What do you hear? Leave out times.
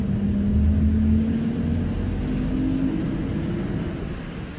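Heard from inside a city minibus: the engine pulls away.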